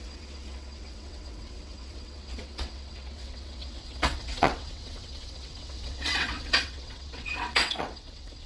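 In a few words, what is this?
cookware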